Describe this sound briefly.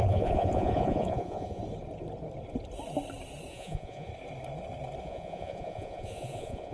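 Underwater water noise as heard by a submerged camera: a steady rushing churn.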